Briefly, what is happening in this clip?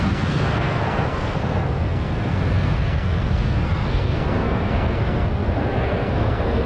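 Boeing 737 twin jet engines at takeoff power on the takeoff roll.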